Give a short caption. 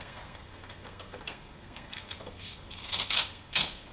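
Light clicking and crinkly rustling of artificial floral stems and greenery being handled and tucked into an arrangement.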